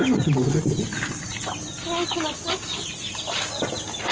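Chickens clucking, with a low voice talking briefly and a few sharp clicks near the end.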